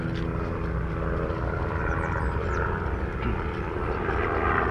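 Steady riding noise from a bicycle rolling on asphalt, picked up by a handlebar-mounted action camera. A low engine hum fades out about halfway through.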